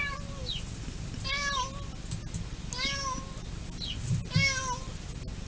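Domestic cat meowing four times, each meow about half a second long and spaced roughly a second and a half apart, with short higher squeaks in between.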